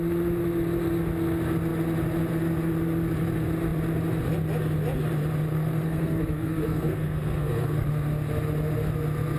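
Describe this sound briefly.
Onboard sound of a Legends race car's engine at racing speed, holding a steady high pitch under a constant rush of wind noise.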